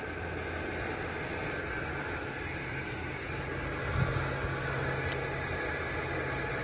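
Steady low outdoor background rumble, with a low engine-like hum joining about three and a half seconds in and fading out near the end, and a single soft thump a little after four seconds.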